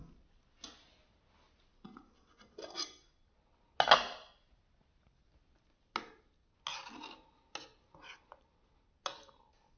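A cooking pot and utensils being handled: short separate clinks, knocks and scrapes of metal, with a low thump near the start and the loudest clank about four seconds in.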